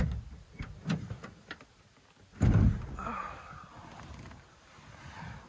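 A Toyota Tacoma's tailgate being opened from inside the camper shell: a few clicks and knocks of the latch and handle, then a heavy thud about two and a half seconds in as the tailgate drops open, followed by softer rustling.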